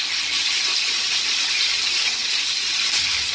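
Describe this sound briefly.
Oil sizzling steadily in a frying pan.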